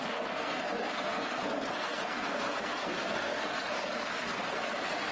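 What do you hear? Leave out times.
Whole turkey frying in hot oil in a Butterball XL electric turkey fryer, just lowered in: a steady, loud bubbling sizzle.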